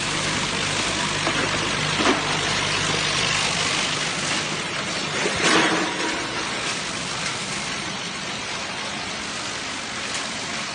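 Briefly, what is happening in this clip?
Automatic ice cube packing line running, a multihead weigher feeding a vertical bagging machine: a steady mechanical din with a low hum and ice cubes pouring and clattering.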